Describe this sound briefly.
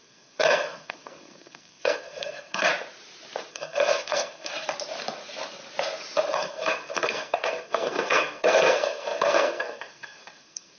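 A dog pushing, mouthing and dropping a small plastic tray on a wooden floor: repeated clatters, knocks and scrapes in bursts, with short pauses.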